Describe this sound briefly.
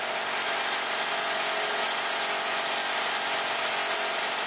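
Impact drill boring into a building's exterior wall, running loudly and without a break with a steady high-pitched whine.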